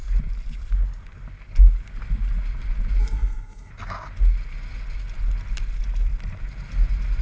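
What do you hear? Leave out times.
A downhill mountain bike ridden fast down a wet dirt trail, heard from a helmet camera: a steady low wind rumble on the microphone, with tyre noise on the dirt and scattered rattles and clicks from the bike.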